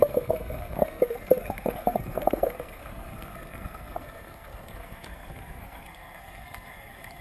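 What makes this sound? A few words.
water splashing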